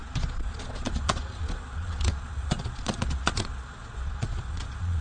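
Computer keyboard typing: irregular keystroke clicks, a few loud ones near the start and a cluster around three seconds in, over a steady low hum.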